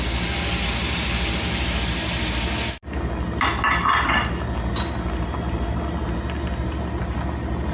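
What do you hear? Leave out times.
Kitchen cooking noise.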